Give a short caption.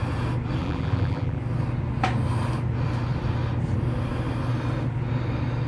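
A man breathing through his nose and mouth with his mouth full of dip.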